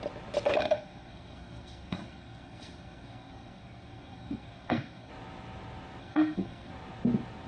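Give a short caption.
Small metal hand-plane parts clattering into a plastic cup and knocking on the wooden workbench.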